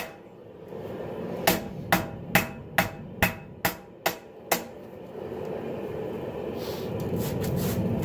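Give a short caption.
Hand hammer blows on red-hot 80CrV2 steel over a 66 lb cast-steel anvil, drawing out a knife blade.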